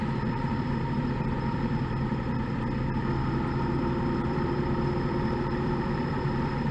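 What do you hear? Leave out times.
Motorcycle engine running steadily at cruising speed, its pitch rising and falling gently as the throttle changes.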